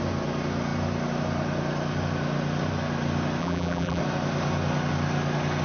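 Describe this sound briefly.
John Deere riding lawn mower engine running just after being started.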